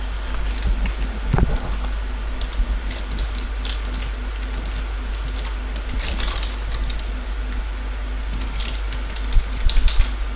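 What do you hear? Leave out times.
Computer keyboard keys and mouse buttons clicking at irregular intervals as shortcuts are pressed, over a steady low electrical hum.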